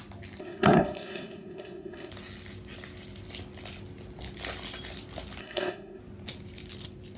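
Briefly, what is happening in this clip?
Foil wrapper of a Pokémon card booster pack crinkling and tearing as it is opened by hand, in faint irregular crackles.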